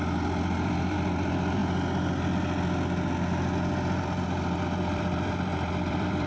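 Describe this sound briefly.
Sonalika DI-50 RX tractor's diesel engine running steadily under load while tilling a flooded, muddy paddy field, growing gradually louder as it comes closer.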